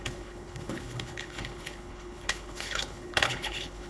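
Hands pressing gaffer tape onto a wound speaker-wire pancake coil and lifting it off a plastic CD-spindle jig: scattered light clicks and rustles over a faint steady hum.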